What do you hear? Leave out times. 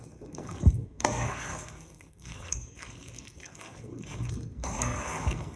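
A spoon stirring cream cheese into shredded chicken and sweet corn filling in a stainless steel bowl: faint, irregular stirring and scraping strokes.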